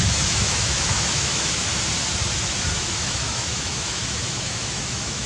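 Steady outdoor noise: an even hiss with wind buffeting the microphone as a low, uneven rumble.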